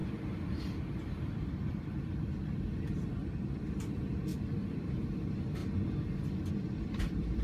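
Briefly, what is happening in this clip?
Cabin noise of an Airbus A320 taxiing: a steady low rumble of the idling engines and cabin air, with a few faint clicks.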